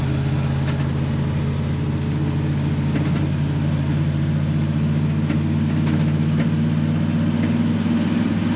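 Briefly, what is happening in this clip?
Old farm truck's engine running under way, heard from inside the cab.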